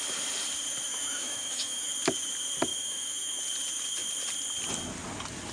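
Steady chorus of forest insects: several high-pitched tones held without a break. Two sharp clicks stand out about two and a half and three seconds in. About five seconds in, the insect tones cut off and a low rumble takes over.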